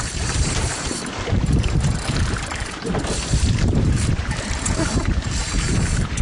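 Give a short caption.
Wind buffeting the microphone in gusts.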